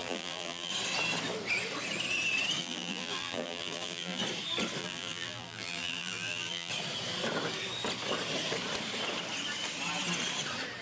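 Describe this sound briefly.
Electric R/C monster trucks racing on a concrete floor: their motors give a wavering high whine that rises and falls as they speed down the lane, with tires scrubbing on the concrete.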